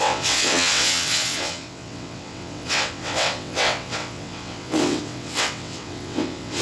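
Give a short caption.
Clattering and knocking of a PPR pipe welder being packed into its metal carrying case.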